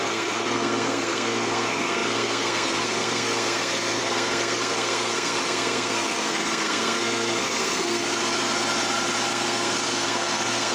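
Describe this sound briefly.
Mini wood lathe motor running steadily at speed, spinning a wooden blank, a constant whine over a hiss.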